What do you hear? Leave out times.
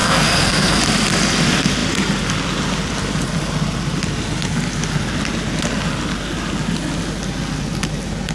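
TOMIX N-gauge Kintetsu 80000 series model train running on its track: a steady rushing hiss of wheels and motor, broken by scattered sharp clicks at the rail joints. The noise fades away steadily as the train slows.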